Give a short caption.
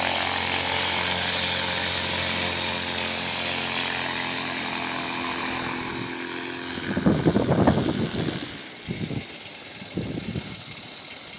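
Electric motor driving the propeller of a homemade air sled: a steady high whine over a lower hum.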